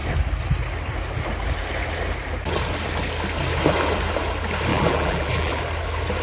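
Fast-flowing water rushing and churning along a wide canal, a steady noise that grows a little louder and hissier about two and a half seconds in.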